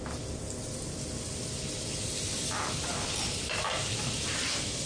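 Butter sizzling as it melts in a hot frying pan: a faint, steady hiss that slowly grows louder, with a few short clicks in the second half.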